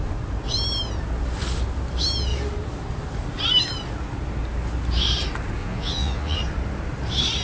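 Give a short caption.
Orphaned newborn kittens mewing over and over in short, high-pitched cries, the sound of hungry kittens.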